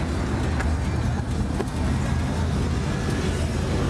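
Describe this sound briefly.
Harley-Davidson Screamin' Eagle 110 air-cooled V-twin idling steadily with a loping beat.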